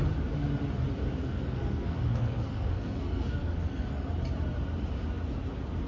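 Tokyo Metro 05 series electric train running, heard from inside the passenger car: a steady low rumble of wheels and motors, with faint motor tones sliding in pitch.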